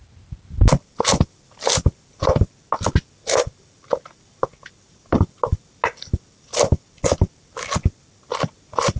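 Kitchen knife chopping a pile of glass noodles on a wooden cutting board, the blade knocking on the board. About twenty irregular strokes at roughly two a second, starting about half a second in.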